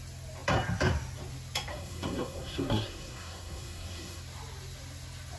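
Stainless steel wok and utensil knocking and scraping as sesame balls are turned in shallow oil, with two louder knocks about half a second in and a few lighter ones after. A steady low hum runs underneath.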